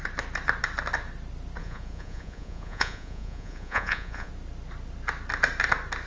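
A deck of tarot cards being shuffled by hand: quick runs of soft clicks and flicks as the cards slap together, with short pauses between runs.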